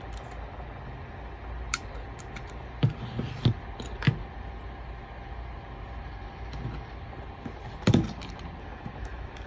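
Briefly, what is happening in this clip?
Scattered small clicks and taps of metal and plastic parts as the trigger group of a Krytac Maxim 9 gas blowback airsoft pistol is handled and taken apart by hand.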